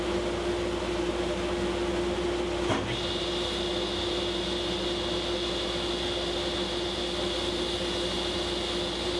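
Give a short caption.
Delta table saw running with a steady whine.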